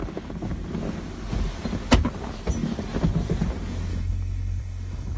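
Rustling and handling noises of someone moving about in a truck cab, with a sharp click a little over one and a half seconds in, over a steady low hum.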